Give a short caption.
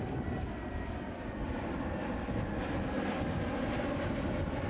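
An airplane passing close by.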